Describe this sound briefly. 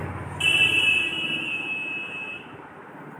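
Palm-fruit fritters (taler bora) sizzling steadily as they deep-fry in hot oil.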